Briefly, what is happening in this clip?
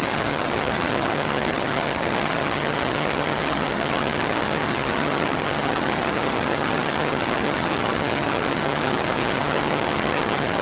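Steady cabin noise of a de Havilland Canada DHC-6 Twin Otter in level cruise: its twin Pratt & Whitney PT6A turboprop engines and propellers running, with rushing air, heard from inside the aircraft.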